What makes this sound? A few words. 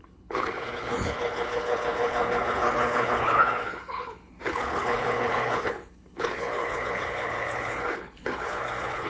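citrus juicer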